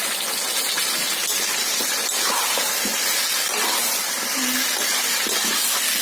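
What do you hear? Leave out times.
Spice-coated hog plum pieces sizzling in hot mustard oil in a metal kadai while a flat metal spatula stirs them. The spatula scrapes and knocks against the pan now and then over the steady sizzle.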